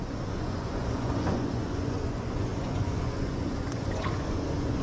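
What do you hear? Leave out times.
Plates, pots and pans knocking and clinking as they are washed.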